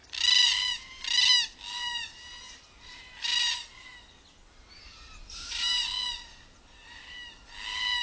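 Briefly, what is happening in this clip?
Black cockatoo calling.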